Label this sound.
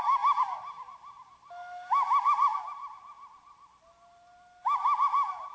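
owl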